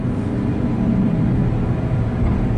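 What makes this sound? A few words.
MIG welder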